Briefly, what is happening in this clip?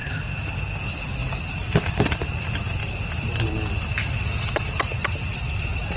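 Steady insect chorus holding two even high-pitched tones, with a few sharp clicks in small groups of two or three scattered through it.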